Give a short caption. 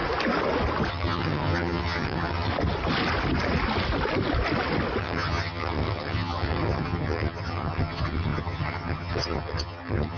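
Kayak paddling: the paddle blades dip and splash in river water, with wind buffeting the microphone.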